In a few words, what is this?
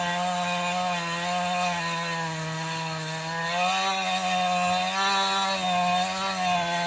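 chainsaw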